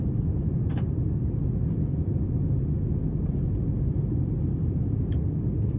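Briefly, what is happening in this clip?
Steady low rumble of engines and rushing air inside the cabin of an Airbus A321-200 on approach, with a faint steady hum and a few light clicks.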